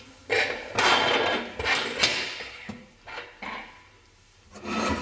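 Handling noise from stainless steel potato ricer parts being moved on a wooden tabletop: a long scraping, rubbing stretch followed by two shorter scrapes.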